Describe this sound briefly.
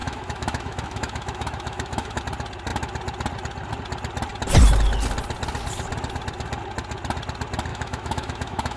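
Motorcycle engine idling with a rapid, even putter.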